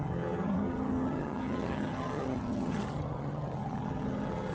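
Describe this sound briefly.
Honda Civic EG's swapped-in Integra GSR DOHC VTEC four-cylinder, heard from inside the cabin, pulling hard through the gears on a test run of its new tune.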